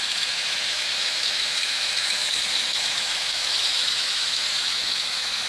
Hydrophone noise pollution at Karaköy, Istanbul
noisy underwater environments because of boat traffic